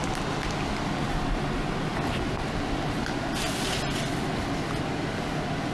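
Rustling and a few light clicks of clothes and gear being handled and rolled on the floor, over a steady low room hum, with a short louder rustle about three seconds in.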